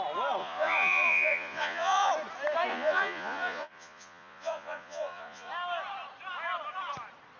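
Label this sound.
crowd shouting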